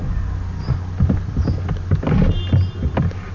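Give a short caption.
Steady low electrical hum with computer keyboard keys and mouse buttons clicking.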